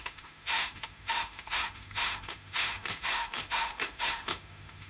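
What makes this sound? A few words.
spray bottle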